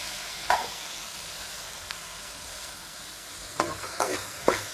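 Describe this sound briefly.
Chopped tomatoes sizzling as they land in hot oil with frying onions in a metal kadai; the sizzle starts sharply and slowly eases.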